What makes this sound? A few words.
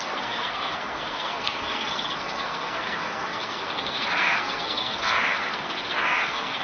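crow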